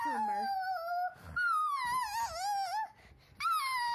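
A young child's long, high-pitched vocal cries, three in a row with short breaks, each sliding down in pitch and the middle one wavering.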